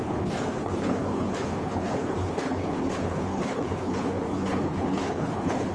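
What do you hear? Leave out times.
Paper bag making machine running steadily.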